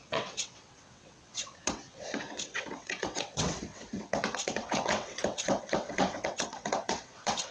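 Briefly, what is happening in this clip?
Sticky slime mix of shaving foam and shower gel being stirred and scraped in a plastic tub.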